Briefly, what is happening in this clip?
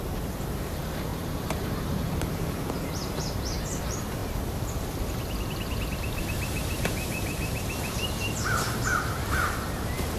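Outdoor ambience.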